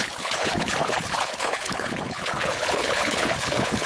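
Shallow water splashing and sloshing as two people wade through it and repeatedly plunge conical bamboo polo fish traps down into the muddy bottom.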